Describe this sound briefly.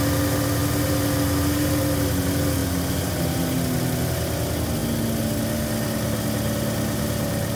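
Nissan Diesel UA460 city bus's diesel engine pulling away and accelerating through its gears.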